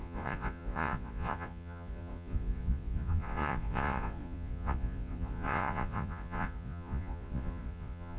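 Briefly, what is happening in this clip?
Muffled underwater clicking in quick bursts from a Rubik's cube being twisted by hand, over a steady low hum.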